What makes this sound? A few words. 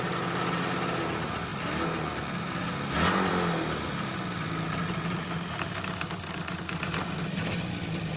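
snowmobile engine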